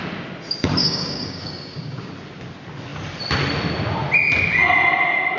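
Volleyball rally: sharp hits of the ball echoing around the hall, about a second in, again around three and a half seconds, and near the end. Between the hits come high squeaks of shoes on the court floor.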